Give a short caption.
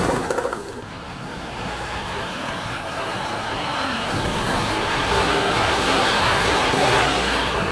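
Mercedes-Benz Unimog U 5023 truck with a 5.1-litre four-cylinder engine running under load as it drives over gravel and rock, with tyre and road noise.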